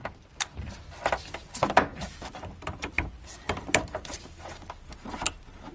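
Irregular clicks, taps and rustles of gloved hands pushing fuel hoses and a plastic wiring harness connector onto a car's in-tank fuel pump sending unit plate.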